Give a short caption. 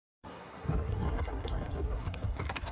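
Building-collapse sound: a deep rumble with crashing debris and breaking glass.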